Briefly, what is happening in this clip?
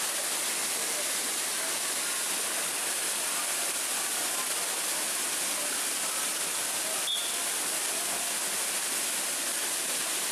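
Steady rush of water running through a water park's bowl slide and churning in the plunge pool beneath it.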